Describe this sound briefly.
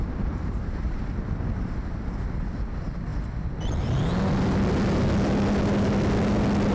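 Air rushing over the onboard camera of a Plasma 2 hotliner, an electric RC glider, as it glides with the motor off.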